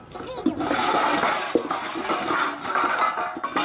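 Water rushing and splashing into a metal pot while dishes are rinsed, starting about a second in and running steadily.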